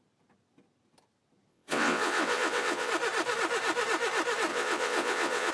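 Nissan Micra K11's engine cranking over on the starter from about one and a half seconds in, a loud, fast, even rhythm of compression strokes, while starting fluid is sprayed into the intake. The car cranks but won't start after sitting for two years.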